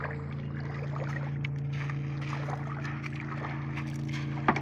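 Footsteps splashing and crunching through shallow water over gravel, with one sharper click near the end. A boat engine drones steadily underneath.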